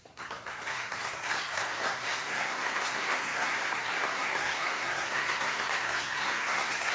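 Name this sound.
applause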